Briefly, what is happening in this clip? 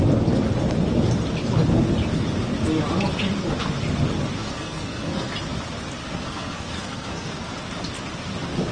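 Thunder rumbling over steady rain during a moderate thunderstorm.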